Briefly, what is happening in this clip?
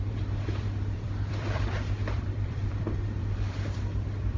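A steady low hum runs throughout, under soft rustling and small knocks of denim clothes being handled and put on.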